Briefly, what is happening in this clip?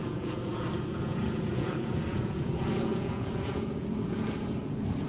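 Boeing B-17 Flying Fortress flying overhead.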